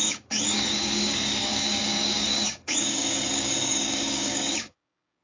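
Small electric food processor running hard, blending frozen banana chunks with a splash of milk into a smooth purée. The steady motor whine drops out twice as the button is let go and pressed again, spinning back up each time, then cuts off about four and a half seconds in.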